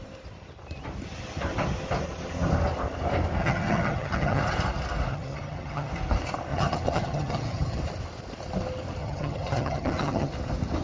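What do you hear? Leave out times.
Volvo EC480 L tracked excavator working: its diesel engine and hydraulics run under load, rising and falling as it swings and digs into a pile of broken asphalt.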